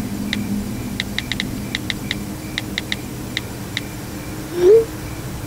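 Smartphone touchscreen keyboard clicks as a text message is typed: light, irregular taps, several a second, over a low steady hum. About four and a half seconds in, a short rising tone.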